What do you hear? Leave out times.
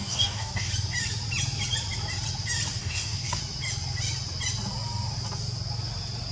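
Forest ambience.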